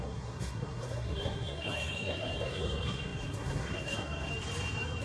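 Roadside street ambience: a steady rumble of traffic with people talking in the background. A steady high-pitched tone comes in about one and a half seconds in and holds on.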